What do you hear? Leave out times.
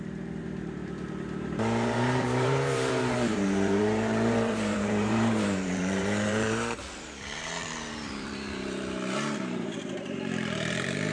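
An off-road 4x4 engine revving up and down repeatedly as it works.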